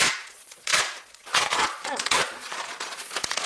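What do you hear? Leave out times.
Glossy magazine paper being ripped and crumpled: an irregular run of tearing and crinkling sounds.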